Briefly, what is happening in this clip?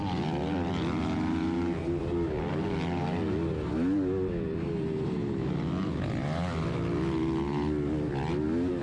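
Small four-stroke single-cylinder pit bike engine revving hard, heard from on the bike: the pitch climbs and drops again and again as the throttle is opened and closed through the turns and straights of a motocross track.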